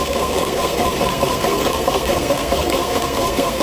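Rhombic-drive Stirling engine turned by its generator working as a motor, running steadily with an even mechanical hum. It is driven in reverse, so it works as a heat pump warming its top heat exchanger.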